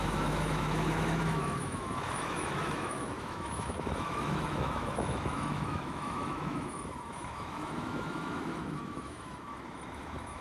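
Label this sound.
fire engine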